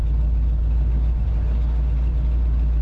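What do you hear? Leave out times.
Tractor engine running a PTO-driven grain auger while soybeans pour from a tandem truck into its hopper, a steady engine hum under a dense rushing hiss.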